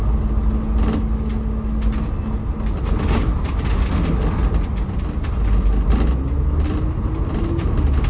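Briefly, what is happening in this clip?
Bus engine rumbling steadily, heard from on board.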